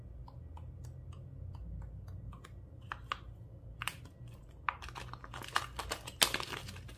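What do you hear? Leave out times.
Slime being kneaded, stretched and pressed by hand, giving sticky clicks, pops and crackles in irregular clusters.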